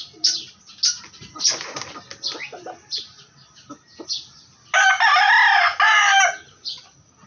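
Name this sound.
rooster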